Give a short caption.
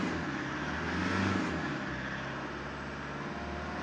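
2007 Ford Ranger 3.0-litre four-cylinder turbo-diesel engine running while the vehicle stands still. It is revved up and down several times, held at about 2000 rpm for a stretch.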